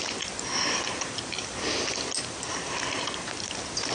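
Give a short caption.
A person chewing jelly beans close to the microphone, with faint, irregular wet clicks and smacks.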